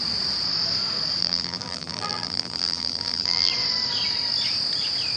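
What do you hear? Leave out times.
Insect chorus: a steady, shrill, high-pitched drone that carries on unbroken, with a few faint short chirps over it.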